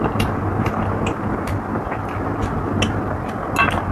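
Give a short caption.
Close-miked chewing and mouth sounds of rice and curry being eaten by hand, with scattered sharp clicks throughout.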